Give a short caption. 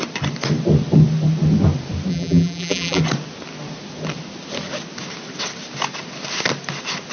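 Cardboard hockey cards being flipped through by hand, the cards sliding off the stack and snapping against each other in irregular clicks and rustles, with short pauses.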